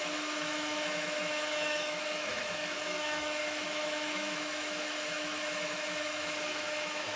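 CNC router spindle running with its end mill cutting a finishing pass through glued-up wooden stock: a steady whine over a constant rushing noise.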